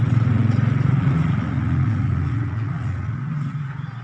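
A vehicle engine running with a low, steady pulse, then fading away about three seconds in.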